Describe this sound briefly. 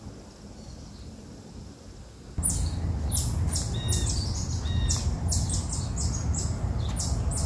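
Wild birds chirping in quick repeated high calls with short whistled notes, over a low steady rumble.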